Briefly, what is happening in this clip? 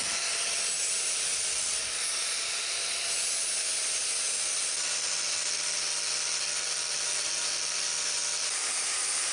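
Angle grinder with an abrasive disc grinding down weld beads on a steel wheel rim.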